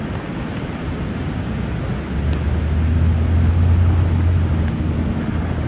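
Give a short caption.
Steady rushing noise of a flowing river and rain, with wind on the microphone.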